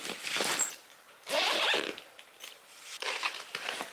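A zipper pulled in quick rasping strokes, the longest and loudest about one and a half seconds in, among the rustle of bags and fabric being packed into a hard-shell suitcase. Light knocks and rustling follow near the end as the suitcase lid is swung shut.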